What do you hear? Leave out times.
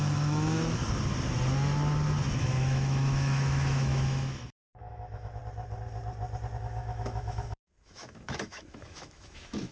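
Ski-Doo Elan snowmobile's small two-stroke engine under way, its revs rising and falling with the throttle.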